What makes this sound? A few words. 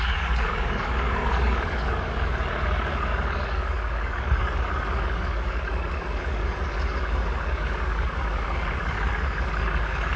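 diesel train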